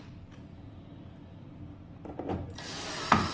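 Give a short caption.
Cordless drill-driver driving the screws of a scooter's deck cover plate in short bursts.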